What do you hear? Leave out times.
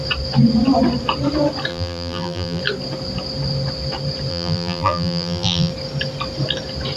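Close-up eating sounds: chewing with soft irregular clicks and smacks of the mouth and fingers as rice and leaves are eaten by hand. Behind them runs a steady high-pitched chirring of crickets.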